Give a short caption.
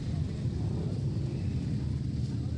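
Many motorcycle engines, mostly cruisers, running together at low revs as a column of motorcycles rides slowly past, a steady, loud mix of engine sound.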